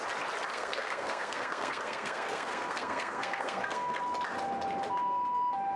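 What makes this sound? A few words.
ambulance siren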